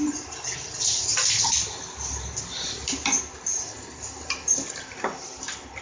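Thin tamarind gravy bubbling and simmering in a pan on a gas stove, with scattered light clicks and taps throughout.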